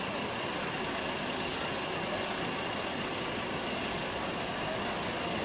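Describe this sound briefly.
Steady mechanical running noise of a Maurer SkyLoop roller coaster as its train is hauled up the vertical lift, with a faint, steady high tone running through it.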